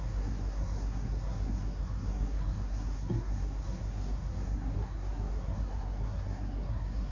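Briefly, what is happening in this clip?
A motor yacht's engine running steadily underway, heard on board as a low, even drone with a fast pulse in it.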